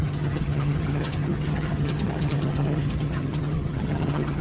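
A vehicle driving on a rough dirt road, heard inside the cabin: a steady low engine and road rumble with frequent small rattles and knocks.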